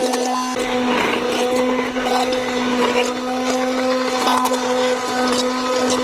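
Handheld immersion blender running steadily in a small batch of roasted tomato soup in an enameled Dutch oven: a steady motor hum with scattered ticks and a brief break about half a second in. The batch is shallow, which makes it hard to blend.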